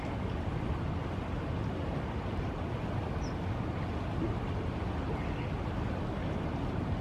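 Steady rushing of flowing stream water, with two faint, short, high bird chirps, the first just after the start and the second a few seconds later.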